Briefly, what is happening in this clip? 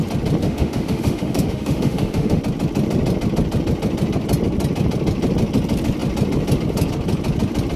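Small boat engine of an outrigger fishing boat running steadily at low speed, an even, rapid chugging with no change in pace.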